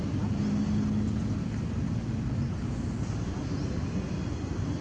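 Steady low rumble of outdoor background noise, with no distinct event.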